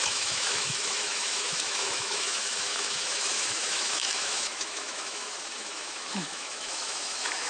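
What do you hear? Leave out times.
Tomato and onion sauce sizzling in a frying pan, with a few sharp knocks of a spatula against the pan.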